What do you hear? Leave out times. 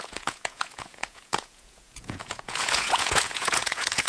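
Plastic poly mailer being handled and crinkled. Sharp crackles come first.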